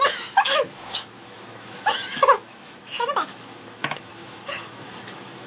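A woman laughing and letting out short wailing cries and gasps, a reaction to the burning heat of spicy noodles. A single light click about three and a half seconds in.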